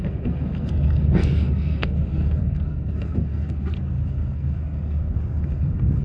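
Wind rumbling on the camera microphone and water moving against a kayak hull, with a few short, sharp sounds about one and a half seconds in.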